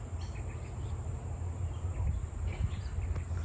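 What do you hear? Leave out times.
Outdoor garden ambience: a steady low rumble with a few faint, scattered chirps.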